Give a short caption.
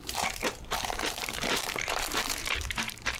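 Close-miked crunching and chewing of a sugar-coated, deep-fried mozzarella corn dog, a dense crackle of crisp batter being bitten.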